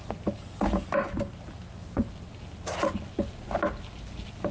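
Kitchen knife slicing through a king oyster mushroom and knocking on a wooden cutting board, about ten irregular sharp knocks.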